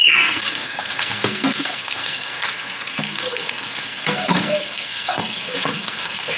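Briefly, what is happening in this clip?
Tap water running into a metal colander of crabs in a stainless steel sink, with scattered clicks and knocks from the crabs and basket being handled.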